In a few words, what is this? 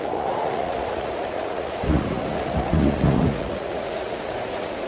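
thunderstorm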